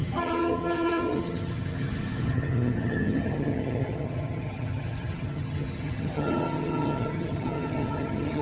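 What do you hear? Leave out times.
Diesel passenger train passing close by, its engine rumbling deep and steady.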